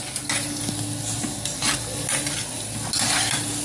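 Metal spoon clinking and scraping against an aluminium pot while turning bolinhos de chuva in hot frying oil, with several sharp clinks over a faint sizzle.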